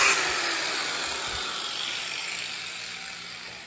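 Angle grinder with a thin cut-off wheel cutting into a small model steam engine boiler. The cutting stops about a third of a second in, and the grinder winds down, its whine falling and fading over the next few seconds.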